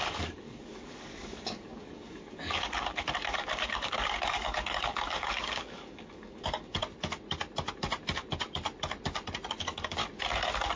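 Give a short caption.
Fingers tapping on a computer keyboard: fast runs of key clicks broken by a few short pauses.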